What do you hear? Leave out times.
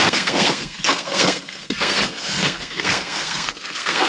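Plastic tarp rustling and crinkling as it is pulled and handled, mixed with scraping and knocking of hand-tool work in sandy soil.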